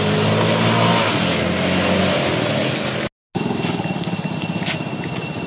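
An engine passing, its steady hum swelling to a peak about half a second in and then fading. It breaks off abruptly; after a short gap comes a fast low pulsing with two thin steady high tones.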